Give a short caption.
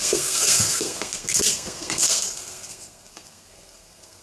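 Cardboard shipping box being opened by hand.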